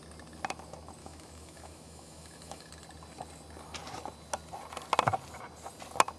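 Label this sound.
footsteps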